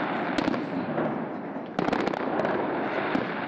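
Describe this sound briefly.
Aerial fireworks display: shells launching and bursting overhead in a dense, unbroken run of sharp bangs.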